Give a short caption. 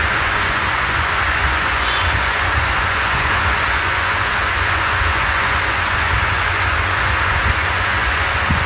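Steady hissing background noise with a low rumble underneath, unchanging throughout, with no speech.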